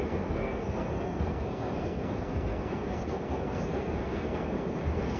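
R68 subway car running through a tunnel, heard from inside the car: a loud, steady rumble of wheels on rail and car noise.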